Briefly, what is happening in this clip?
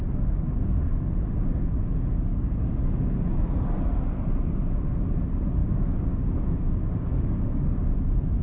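A car driving at steady speed, heard from inside the cabin: a constant low rumble of engine and tyre noise on the asphalt.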